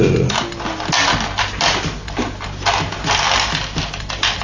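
Jelly beans being dispensed from a red plastic jelly bean dispenser and clattering into its tray, heard as a string of irregular sharp clicks.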